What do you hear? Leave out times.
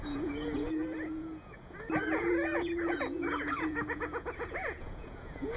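Greater prairie-chickens on a lek, several males booming at once.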